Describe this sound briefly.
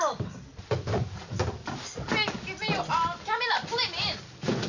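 Teenage voices letting out high-pitched wordless cries and squeals, several in a row.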